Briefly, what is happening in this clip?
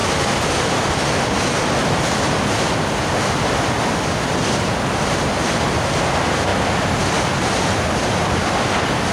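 Autorack freight cars of a departing train rolling past: a steady rushing noise of steel wheels on the rails, with a few faint clicks now and then.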